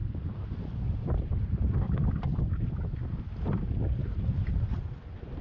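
Wind buffeting the microphone in a low, steady rumble, with a few short knocks of footsteps on wooden boardwalk steps.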